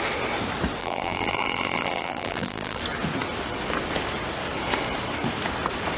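Steady high-pitched chorus of night insects such as crickets, with faint footsteps underneath.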